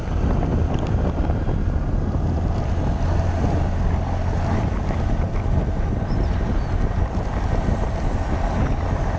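Steady wind rush buffeting the microphone of a phone carried on a moving motorbike.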